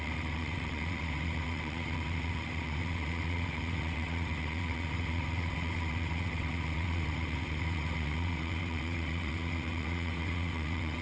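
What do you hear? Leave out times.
Piston engine and propeller of a small aircraft droning steadily in flight, heard inside the cabin, with a couple of brief knocks.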